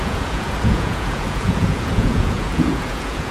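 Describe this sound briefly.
Steady rain hissing.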